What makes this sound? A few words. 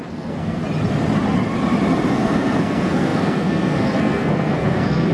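roller coaster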